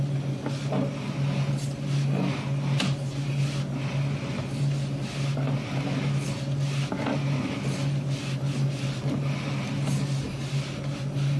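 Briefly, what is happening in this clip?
Steady low machine hum with a slight pulse, under scattered light clicks and rubbing as a sewer inspection camera's push cable is pulled back out of the line.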